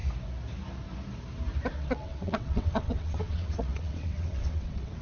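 Aseel rooster clucking, a quick cluster of short calls near the middle, over a low steady rumble.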